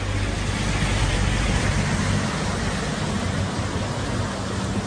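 Steady rush of floodwater along a street, with a vehicle engine running low underneath.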